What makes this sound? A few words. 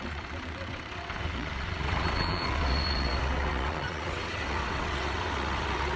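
tractor engine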